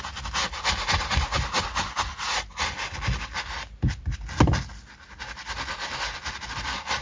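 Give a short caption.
A brush scrubbing foamy leather cleaner into a car's leather seat: quick back-and-forth rubbing strokes, with a few brief pauses.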